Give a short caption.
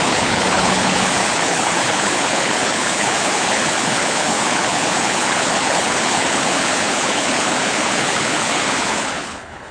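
Swollen, fast-flowing floodwater rushing in a steady, loud roar around trees and brush.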